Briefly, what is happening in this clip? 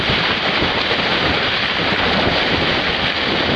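Wind buffeting the microphone over sea water rushing and splashing along the hull of a moving boat: a steady rushing noise with small surges.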